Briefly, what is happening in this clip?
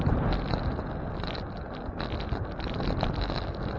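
Wind rushing over the microphone, with tyre and road noise from a bicycle being ridden.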